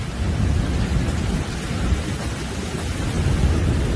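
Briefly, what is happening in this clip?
Heavy surf: large waves breaking and foam washing up a sand beach.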